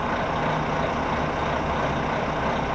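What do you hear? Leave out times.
Bus engines running with road traffic noise around them.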